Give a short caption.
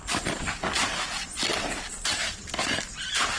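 A steel shovel scraping and chopping through a heap of sand and cement on gravel ground as the mix is turned by hand.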